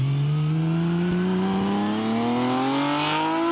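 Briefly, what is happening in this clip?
Rally cars passing one after another at full throttle, among them a Renault Clio, an older BMW 3 Series and a Škoda Fabia, their engines rising in pitch through each gear with breaks at the gear changes. Tyres skid on the loose surface as they go by.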